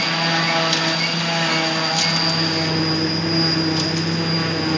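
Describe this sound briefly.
A trailed JF forage harvester chopping grass silage behind a Fendt 820 Vario tractor, with a tractor alongside.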